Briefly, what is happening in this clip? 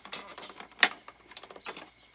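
Wooden wall boards knocking and cracking irregularly under the push of a shoe. Small clicks run throughout, and about six sharp, loud knocks stand out.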